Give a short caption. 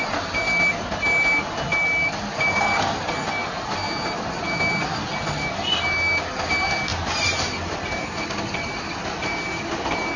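BharatBenz 2823C tipper truck reversing.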